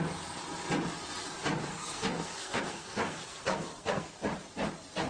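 GWR steam tank engine chuffing as it pulls away, each exhaust beat a puff of hissing steam. The beats speed up steadily from a little over one a second to about three a second as the locomotive gathers speed.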